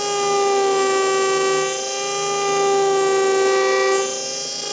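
Dental implant contra-angle handpiece on its surgical motor running at 1500 rpm, a steady whine as the twist drill cuts through the guide sleeve into a model jaw. Its loudness swells and dips a few times as the drill is worked.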